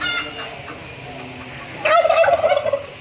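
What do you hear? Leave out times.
Domestic turkey toms gobbling.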